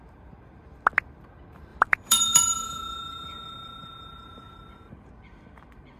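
Bicycle bell rung with two quick strikes, its ring dying away over about three seconds, with a few short high chirps just before it.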